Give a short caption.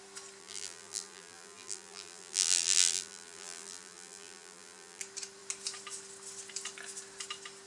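Small screwdriver and metal parts of a metal RC excavator arm clicking and tapping as it is screwed back together.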